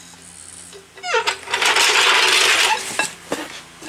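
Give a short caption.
Hydraulic floor jack being let down.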